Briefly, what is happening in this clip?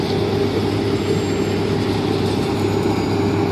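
Heavy vehicle engine running steadily.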